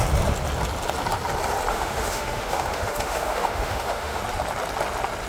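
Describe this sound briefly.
Vehicle tyres rolling over a freshly chip-sealed road, heard from inside the cabin.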